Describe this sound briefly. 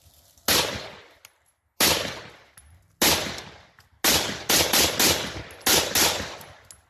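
Blackout Defense Quantum MK2 AR-15 rifle with a 13.9-inch barrel firing semi-automatic.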